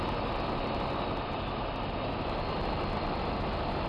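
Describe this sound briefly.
Detroit Diesel Series 60 12.7-litre inline-six diesel in a coach running under way, a loud steady drone.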